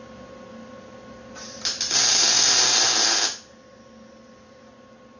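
MIG welding: a couple of brief sputters as the arc strikes, then about a second and a half of loud, steady arc crackle before it stops, over a steady hum.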